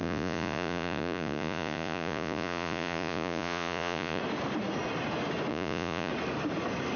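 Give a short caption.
Freight train cars, a string of containers and trailers on flatcars, rolling past close by at speed: a loud, steady rumble of steel wheels on rail with repeated clacking over rail joints.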